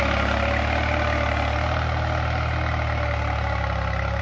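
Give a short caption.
Swaraj tractor's diesel engine running steadily under load as it pulls a cultivator on cage wheels through a flooded, muddy field.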